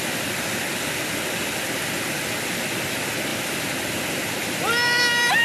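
Steady rush of a thin sheet of water running down a concrete spillway slope. Near the end a person lets out a long, high-pitched whoop that holds, rises and then drops away.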